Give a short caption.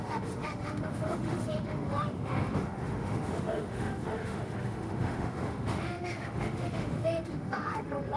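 Vintage electric tram running along its track, a steady low rumble with people's voices talking over it.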